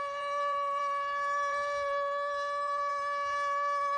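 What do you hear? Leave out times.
Electromechanical outdoor warning siren, which the uploader takes for a Federal Signal Model 2, sounding the Alert signal: one loud, steady tone held without rising or falling.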